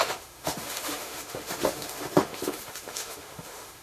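Snack packaging being handled: a few short taps and crinkles, the sharpest about two and a half seconds in.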